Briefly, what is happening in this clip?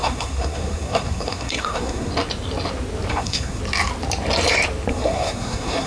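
Close-miked crunching and chewing of a raw green vegetable from a lalapan platter, dipped in sambal. Crisp bites come repeatedly and irregularly throughout, with chewing between them.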